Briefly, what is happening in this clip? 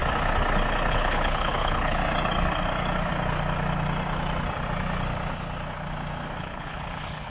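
Diesel engine of a Freightliner Cascadia semi tractor idling steadily with the hood open, a low drone under a hiss.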